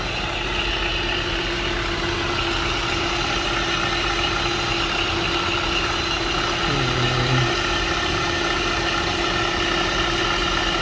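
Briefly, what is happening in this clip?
Honda Pilot's 3.5 L V6 idling.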